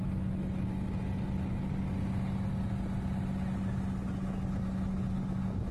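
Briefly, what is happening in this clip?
Wooden passenger boat's engine running steadily under way, a constant low hum that does not change.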